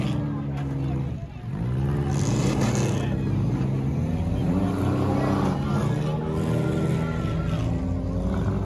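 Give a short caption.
Several small demolition-derby cars revving their engines hard, the pitch climbing and dropping again and again, with repeated crashes of metal bodies hitting each other. Crowd voices run underneath.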